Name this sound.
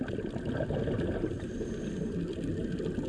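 underwater bubbles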